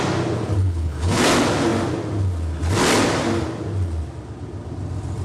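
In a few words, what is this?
car engine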